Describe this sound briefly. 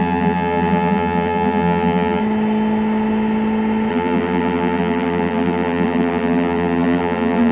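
BMW S1000XR's inline-four engine pulling smoothly in sixth gear.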